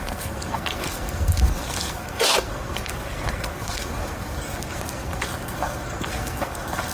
Soundscapes > Nature
Winter Walk at Interlochen Arts Academy
Walk through Interlochen Center of the Arts in the Winter, kicking snow and walking on slush.
footsteps, michingan, winter